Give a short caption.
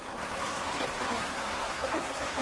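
Stream water flowing steadily, an even rushing wash.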